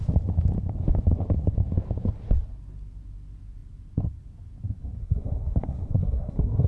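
Fingertips tapping and scratching quickly on the metal body of a binaural ASMR microphone, picked up close as dense low thuds, with one louder knock about two and a half seconds in. The tapping stops for a couple of seconds near the middle, apart from a single tap, then starts again.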